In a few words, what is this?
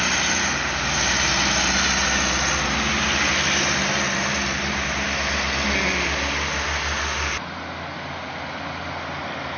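truck engine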